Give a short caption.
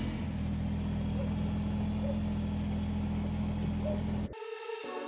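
Compact tractor engine running.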